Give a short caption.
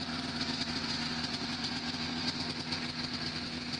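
Ski-Doo Blizzard 5500 snowmobile's 503 cc two-stroke twin idling steadily with an even, rapid exhaust beat and no revving.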